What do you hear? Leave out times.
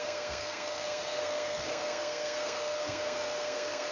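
Canister vacuum cleaner running steadily with a constant motor whine while vacuuming an upholstered sofa.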